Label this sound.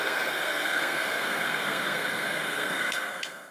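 hair dryer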